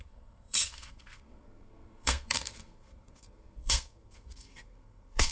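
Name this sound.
tazo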